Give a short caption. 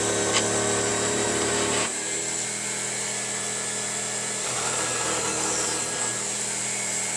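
Jigsaw mounted upside down under a table, running and cutting through a small block of wood.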